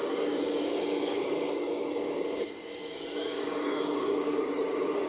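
Motor of a radio-controlled Liebherr 970 excavator model whirring steadily as it digs and swings its boom. The drone dips sharply about halfway through, then builds back up.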